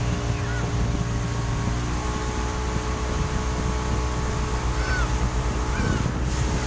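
Yamaha 40 hp outboard motor driving a speedboat at a steady cruising speed, its even engine drone under the rush of wind and water past the hull.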